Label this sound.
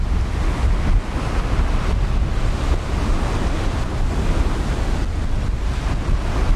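ocean waves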